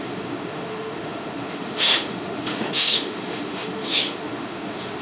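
Three short, forceful breaths out, about a second apart, the middle one loudest, as a karate student snaps through kata techniques.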